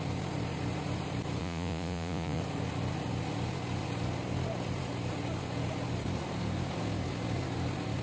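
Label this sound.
bandsaw mill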